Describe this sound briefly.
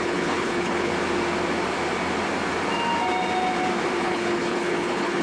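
Hitachi ORDER PULIDO rope-traction elevator car travelling downward with a steady running hum.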